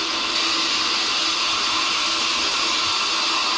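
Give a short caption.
Abrasive media blasting in a blast cabinet: a steady hiss of compressed air and grit hitting a cast iron brake caliper, over a steady hum.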